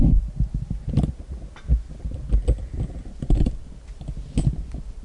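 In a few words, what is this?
keyboard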